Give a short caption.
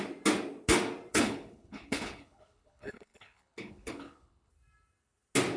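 Hammer blows on the metal cargo box of a motorcycle side-cart, struck in quick runs of a few blows with short pauses between. Each blow rings briefly.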